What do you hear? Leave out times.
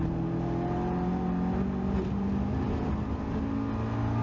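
Caterham 270R race car's Ford Sigma four-cylinder engine at full throttle, heard from the open cockpit. The pitch climbs in long pulls and drops suddenly a few times, with wind noise underneath.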